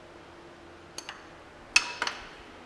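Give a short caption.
A few clicks from the controls being worked.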